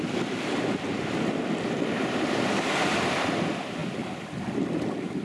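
Small waves washing up a sandy beach: a hissing wash that swells to a peak about two and a half seconds in and then eases off, with wind buffeting the microphone.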